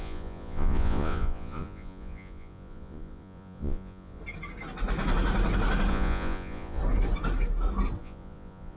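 Caterpillar excavator's engine and hydraulics heard from inside the cab, surging loudly in irregular bursts as the boom works into a concrete building, with a sharp knock about four seconds in.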